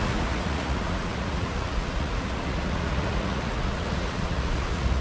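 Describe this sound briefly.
Pacific surf washing and breaking on a rocky shore in a steady rush, with wind buffeting the microphone.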